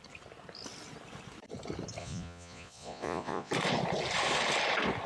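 A waterbuck splashing through a river: a loud rush of splashing water starts about three and a half seconds in, lasts about a second and a half, then fades. Before it there is only faint outdoor background.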